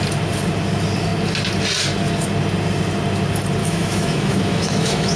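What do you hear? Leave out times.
Bombardier Variotram light rail tram standing with a steady electrical hum.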